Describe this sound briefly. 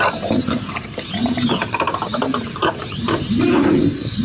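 Motorised LEGO amusement-park ride mechanisms running: a low whir that rises and falls with each cycle.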